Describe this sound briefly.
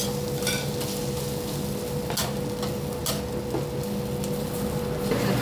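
Metal spatula scraping and clacking on a flat-top griddle as food fries with a light sizzle.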